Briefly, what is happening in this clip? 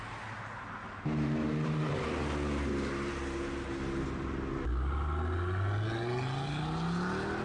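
Modified cars driving off one after another, their engines revving and rising in pitch as they accelerate away. The sound switches abruptly from one car to the next several times.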